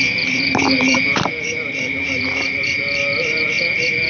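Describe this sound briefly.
Night insect chorus of crickets.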